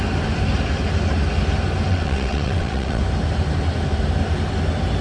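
Freight train of open hopper cars rolling past, a steady low rumble.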